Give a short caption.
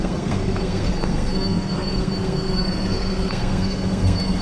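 Running noise of a Shatabdi Express passenger coach on the move, heard in the vestibule between coaches: a steady low rumble with a thin, high, constant whine and occasional light clicks and rattles.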